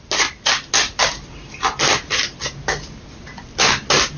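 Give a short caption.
A tarot deck shuffled overhand by hand: quick, soft swishes and flicks of cards dropping from one hand into the other, in runs of three to five strokes with short pauses between.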